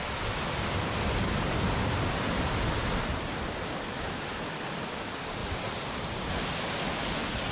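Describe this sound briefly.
Steady rushing of sea surf breaking on a sand beach, mixed with small waterfalls pouring off a rock cliff onto the sand, swelling and easing with the waves.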